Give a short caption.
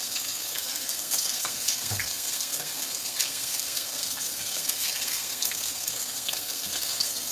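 Ribeye steak frying in a pan: a steady sizzle with scattered small crackles.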